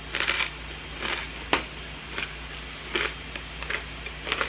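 Crunching bites on crackers and chewing, short crisp crunches coming about once a second, one of them a sharper click.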